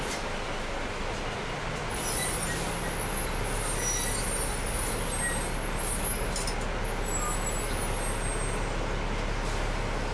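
Inside a city bus while it runs: steady engine hum and road noise, with high-pitched hissing and squeaks from about one and a half seconds in to near the end.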